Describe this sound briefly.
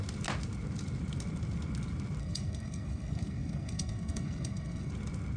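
Fire crackling.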